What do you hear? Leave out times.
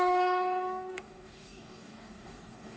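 Horn of a twin WAG-5 electric locomotive set, two long blasts at one steady pitch.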